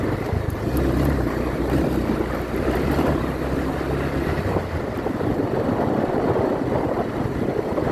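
Motorcycle engine running as the bike rides along an unpaved dirt road, with wind noise on the microphone and the rush of the tyres on loose dirt.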